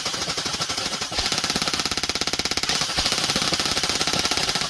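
Airsoft electric rifle (AEG) firing long full-auto strings: a fast, even mechanical rattle of shots with only a momentary break about four and a half seconds in.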